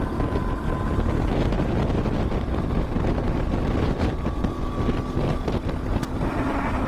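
Racing go-kart's engine running hard at racing speed, heard from the driver's seat, with a thin steady whine over a dense rumble. The whine comes back slightly higher just past the middle, and there is a single click near the end.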